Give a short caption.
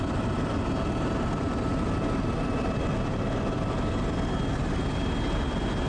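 Helicopter engine and rotor noise heard inside the cabin: a steady, unbroken drone with a few faint, steady high whines above it.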